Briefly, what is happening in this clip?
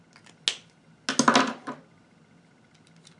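Pen writing on paper in short scratchy strokes.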